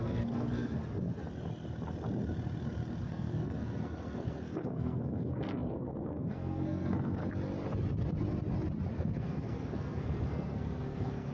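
Motorcycle engine running as the bike rides along, with wind noise on the phone's microphone.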